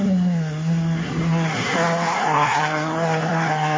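Vauxhall/Opel rally car engine at high revs as the car passes close. Its note drops sharply as it goes by, then holds steady as it pulls away, with a hiss of tyre noise about halfway through.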